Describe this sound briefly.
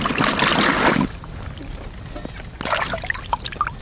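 Water splashing and sloshing as a napa cabbage is swished and rinsed by hand in shallow river water.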